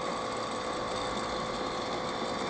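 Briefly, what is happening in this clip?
Steady vehicle running noise, engine and tyres on the road, with a constant hum, picked up by a dashcam inside the cabin while driving at steady speed.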